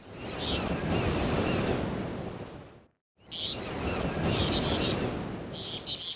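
Nature ambience of ocean surf: a rushing wash of waves that swells and fades, with small birds chirping over it. The sound cuts out completely for a moment about two and a half seconds in, then comes back.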